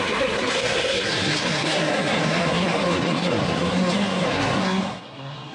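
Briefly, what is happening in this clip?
Diesel engines of race trucks running hard as the trucks pass on a racing circuit, heard in several short clips that cut abruptly from one to the next.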